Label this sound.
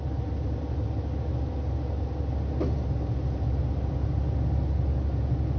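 vehicle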